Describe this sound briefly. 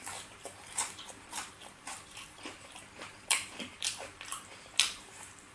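Close-miked eating sounds of a man biting and chewing fried chicken and rice.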